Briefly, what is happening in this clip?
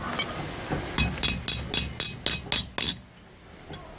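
Steel punch struck into a thin brass plate on an anvil, dimpling a textured scale pattern.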